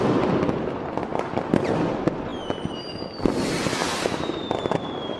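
Fireworks: dense crackling and popping throughout, with a hissing burst and a thin whistle that slowly falls in pitch starting near the middle.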